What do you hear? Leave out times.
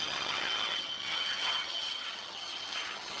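Boeing 747-200's General Electric CF6-50E2 turbofan engines running as the jet taxis, a steady rush of jet noise.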